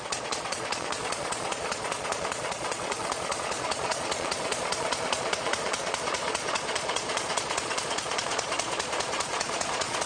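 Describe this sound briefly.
Vintage Triumph Model H air-cooled single-cylinder motorcycle engine running steadily with rapid, even firing pulses.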